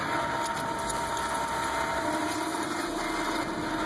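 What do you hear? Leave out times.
Heavy diesel machinery running steadily: a constant engine drone with a steady whine over it.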